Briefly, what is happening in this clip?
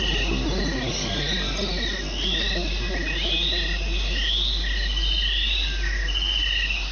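Insects chirping.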